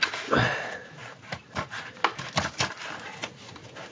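Clear plastic blister pack and its cardboard backing crackling and clicking in quick irregular snaps as they are pried apart by hand.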